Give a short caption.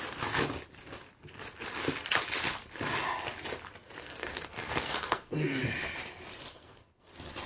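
Clear plastic wrapping crinkling and rustling in irregular stretches as it is handled and pulled off a framed plaque.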